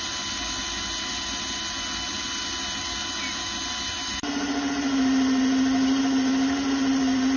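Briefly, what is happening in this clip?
Electric motors and gearing of model locomotives running on the rollers of a test track, a steady whir of fixed pitch.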